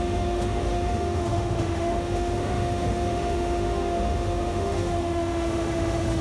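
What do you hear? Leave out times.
Sherp amphibious ATV's Kubota diesel engine and drivetrain running steadily, heard from inside the cab as it moves through lake water, with a constant mid-pitched whine over a low rumble.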